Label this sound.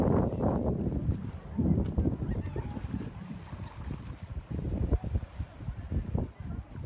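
wind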